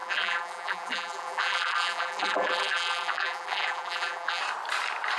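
Sunflower seeds in the shell being cracked open between the teeth and chewed: a string of sharp, irregular cracks and crunches.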